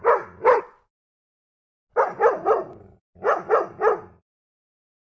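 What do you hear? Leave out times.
A dog barking in quick bursts of three sharp barks, repeated over and over with short silent pauses between the bursts.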